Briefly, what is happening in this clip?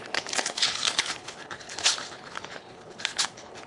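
Foil wrapper of a 2011-12 Panini Rookie Anthology hockey card pack crinkling as it is torn open and pulled off the cards by hand. There are two spells of crinkling.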